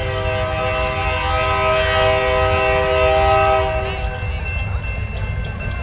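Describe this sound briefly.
Wheels of a passing Amtrak passenger train clatter over rail joints.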